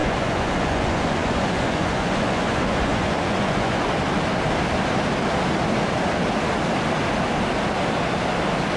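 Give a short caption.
Ocean surf breaking on a sandy beach: a steady, even rushing noise with no distinct wave-by-wave swells.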